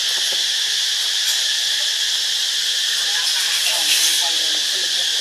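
A steady, high insect chorus, a constant shrill buzz with no pauses.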